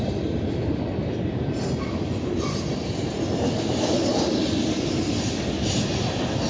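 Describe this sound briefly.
Cars of a BNSF manifest freight train rolling past on the mainline: a steady rumble and clatter of steel wheels on rail that rises and falls slightly as the cars go by.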